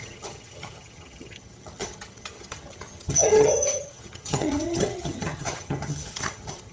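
A Nova Scotia duck tolling retriever whining twice, two drawn-out wavering calls about three and four and a half seconds in, the first louder, with light clicks and scuffles of paws on the floor.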